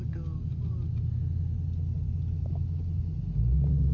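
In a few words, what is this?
car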